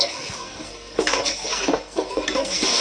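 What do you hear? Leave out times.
A metal spoon stirring and scraping mutton pieces in a cooking pot, with a run of irregular clinks and scrapes against the pot.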